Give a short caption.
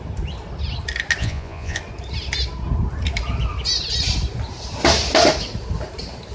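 Ducklings peeping in short high calls.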